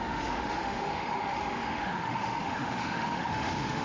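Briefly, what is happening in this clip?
PeopleMover ride vehicle running along its track, driven by linear induction motors: a steady running rumble with a steady high tone and a few faint ticks.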